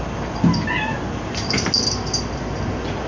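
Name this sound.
cat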